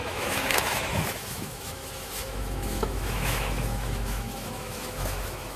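Indistinct voices over a steady outdoor background noise.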